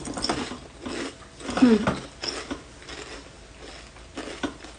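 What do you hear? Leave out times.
Potato chips being crunched and chewed, with soft mouth noises.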